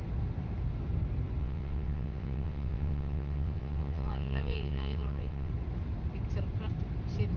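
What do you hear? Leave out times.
Steady low rumble of a car's engine and tyres on the road, heard from inside the cabin while driving at speed.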